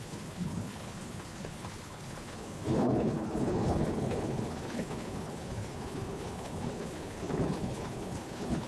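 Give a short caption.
Steady rain with thunder.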